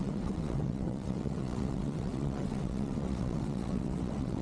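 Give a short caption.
Motorboat running steadily under way: an even engine and hull drone with wind buffeting the microphone.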